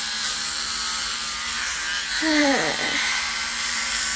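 Electric hair clippers running steadily while cutting hair at the back of the head. About two and a half seconds in, a short, loud voice-like sound falls in pitch over roughly half a second.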